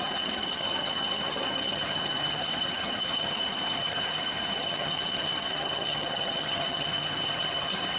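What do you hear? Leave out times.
CNC laser engraving machine running while it engraves black stone.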